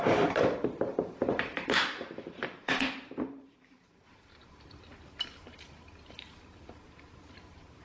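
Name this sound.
food container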